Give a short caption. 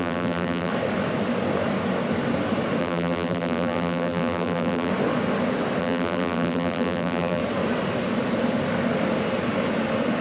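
Helicopter turbine engine running steadily on the ground, a constant whine and rush with no change in pitch.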